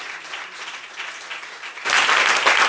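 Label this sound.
applause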